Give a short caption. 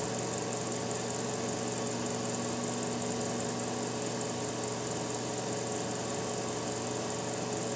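Microwave oven running at full power: a steady hum that holds unchanged throughout.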